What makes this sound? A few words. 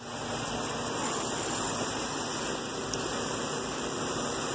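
background noise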